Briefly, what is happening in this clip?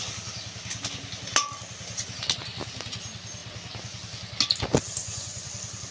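Chicken chops deep-frying in hot oil in a wok: steady sizzling, with a metal spatula and skimmer clicking and scraping against the pan a few times. A steady low engine-like drone runs underneath.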